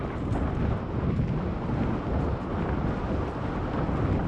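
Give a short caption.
Wind buffeting a GoPro's microphone during a bike ride, a loud steady rushing with many small rattling knocks through it.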